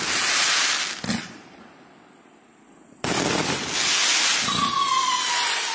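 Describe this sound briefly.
A King Guan Du 1000-shot fireworks cake firing in volleys.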